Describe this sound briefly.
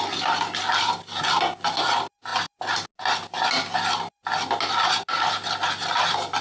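A spoon stirring yogurt and ground spices together in a bowl, scraping against the bowl in irregular strokes with brief pauses.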